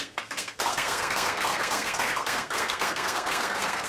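A group of people applauding: a few scattered claps, then full, steady applause from about a second in.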